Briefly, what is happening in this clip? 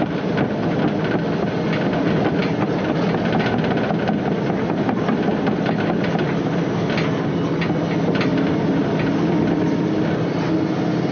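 Volvo 140 excavator's diesel engine running steadily under load, heard from the cab, with scattered clanks, knocks and cracks as the bucket and thumb grab and push brush and small trees.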